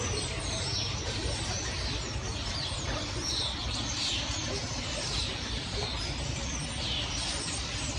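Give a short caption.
A large flock of starlings chattering, many short high chirps overlapping without a break, over a steady low background rumble.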